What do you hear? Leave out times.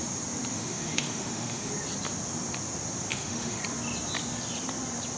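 Steady, high-pitched insect chorus that holds without a break, over a low background rumble with scattered faint clicks.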